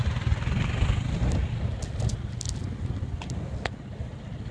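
Dirt bike engine running at low speed as the motorcycle rides close past and away, its sound slowly fading, with wind on the microphone and a few sharp ticks about two to four seconds in.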